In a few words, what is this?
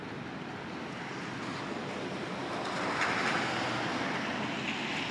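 outdoor ambience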